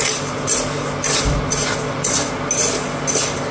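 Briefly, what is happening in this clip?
Metal pans, lids and spoons being handled in the kitchen.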